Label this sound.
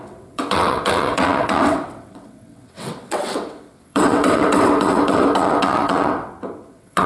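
carving mallet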